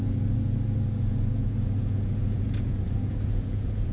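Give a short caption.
Scania S520's V8 diesel engine running steadily as the truck drives, pulling a 48-tonne load.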